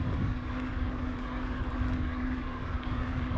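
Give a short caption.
Wind rushing over the microphone and tyres rolling on tarmac as a mountain bike is ridden at speed, with a steady low hum.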